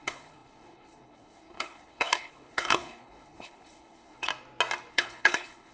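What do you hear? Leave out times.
A metal spoon clinking and scraping against a plate and a glass bowl in irregular knocks, as grated raw mango, green chillies and garlic are pushed off the plate into the bowl.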